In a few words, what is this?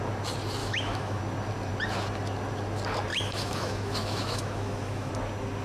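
goldfinch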